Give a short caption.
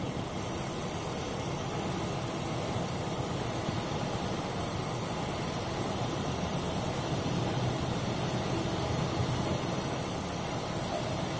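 Steady noise of storm wind and sea heard on board a container ship pitching through heavy waves.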